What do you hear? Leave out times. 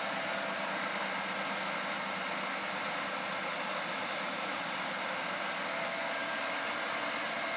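Hurco Hawk 5 CNC knee mill running its warm-up cycle, the spindle turning.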